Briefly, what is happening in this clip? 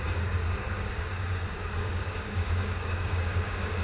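Yamaha FZ6R motorcycle's inline-four engine cruising steadily, a low drone under a steady rush of wind and road noise, picked up by a camera riding on the moving bike.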